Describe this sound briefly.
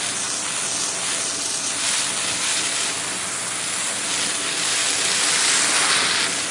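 Vacuum cleaner running on carpet, a steady loud suction hiss over a motor hum.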